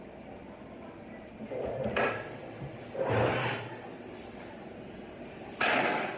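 A welded sheet-metal piece being handled and set down on a metal welding bench: three clattering metal clanks, the last one sudden with a short ring after it.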